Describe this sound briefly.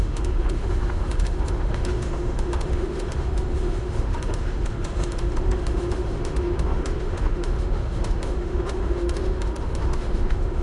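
Street ambience: a steady low rumble and a constant mid-pitched hum, with scattered light clicks and taps throughout.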